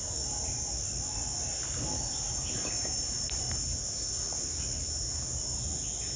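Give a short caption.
Steady high-pitched insect chorus chirring without a break.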